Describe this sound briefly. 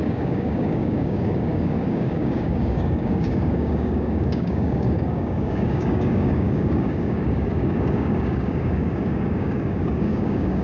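Cabin noise of an Airbus A321 airliner on final approach: a steady rush of airflow and engine noise.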